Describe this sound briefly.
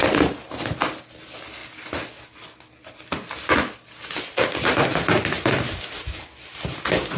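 Plastic bubble-wrap packaging crinkling and tearing as it is cut open with scissors and pulled off a cardboard box.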